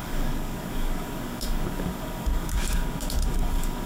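Computer keyboard keystrokes and clicks: a single click about one and a half seconds in, then a quick run of keystrokes near the end, as a command is copied and pasted into a terminal.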